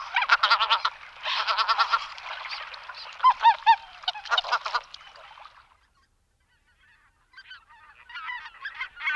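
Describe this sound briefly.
A flock of wild geese calling, many honks overlapping in a dense chatter.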